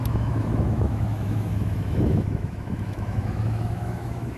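Ferrari sports car engines running at low revs as the cars roll slowly past, a steady low drone with a brief swell about two seconds in. Some wind noise on the microphone.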